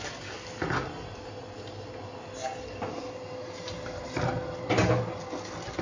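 Masala paste frying in hot oil in a nonstick wok, a steady sizzle, with a silicone spatula scraping and knocking against the pan several times as the paste is stirred.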